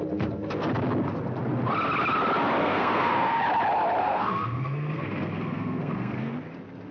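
Car tyres squealing in a skid, with a whining screech that sags slightly in pitch, followed by the car's engine revving up with rising pitch before the sound fades near the end.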